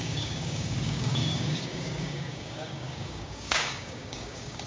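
Indistinct murmur of voices over a low background rumble, broken about three and a half seconds in by one short, sharp swish of noise that is the loudest sound.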